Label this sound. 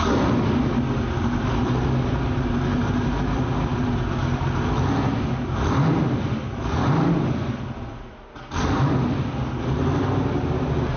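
car engine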